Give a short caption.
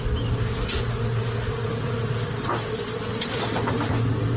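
Honeybees humming steadily around an open beehive.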